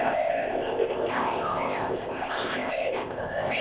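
Speech only: several voices talking at once, with no other sound standing out.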